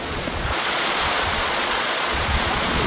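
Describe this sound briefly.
Footsteps and rustling as someone runs through grass, with a few scattered knocks.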